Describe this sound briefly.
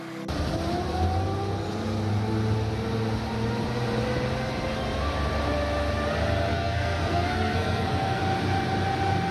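Twin outboard motors on a speedboat, with wind and rushing water.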